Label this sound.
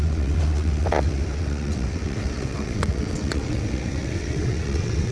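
traffic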